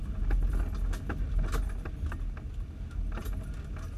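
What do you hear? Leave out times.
Off-road 4x4 driving along a rutted, rocky dirt trail, heard from inside the cabin: a steady low rumble of engine and tyres with frequent clicks and rattles as the vehicle bounces over the rough ground.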